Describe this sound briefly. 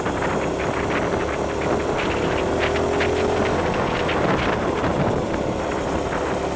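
A minibike's 6.5 hp clone single-cylinder four-stroke engine running steadily while riding.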